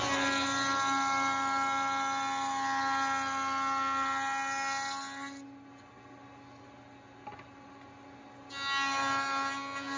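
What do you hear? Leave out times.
Spindle shaper with a raised-panel cutter running steadily.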